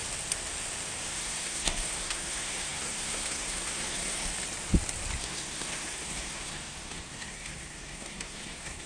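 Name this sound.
rain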